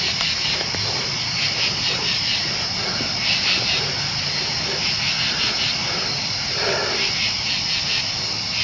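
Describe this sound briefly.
Night chorus of crickets: a steady high-pitched trill with rhythmic chirping over it.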